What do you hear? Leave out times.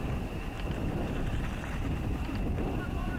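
Wind buffeting the camera microphone as an uneven low rumble, with faint distant voices and a thin steady high whine.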